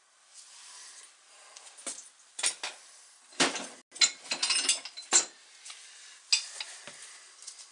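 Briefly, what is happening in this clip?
Steel pipe wrench clanking and scraping on a rusted iron sump pump while the PVC discharge pipe's fitting is wrenched off the pump outlet: many sharp metallic clinks and knocks, some with short ringing, in uneven clusters.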